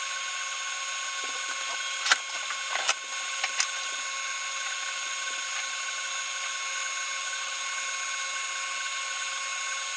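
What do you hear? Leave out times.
Silvercrest Monsieur Cuisine Edition Plus food processor's motor running at its lowest speed while heating water: a faint, steady high-pitched whine made of several even tones.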